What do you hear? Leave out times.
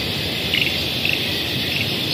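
Dusk insect chorus: a steady high-pitched trilling, with short chirps scattered through it.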